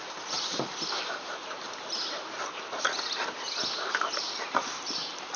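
A black Lab puppy and a bloodhound play-wrestling on a wooden deck: brief, scattered small dog vocal sounds with scuffles and short knocks at irregular moments.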